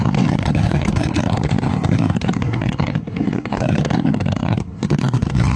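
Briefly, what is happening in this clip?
Fireworks finale barrage: aerial shells bursting in rapid, overlapping succession, a dense crackle over a continuous deep booming rumble.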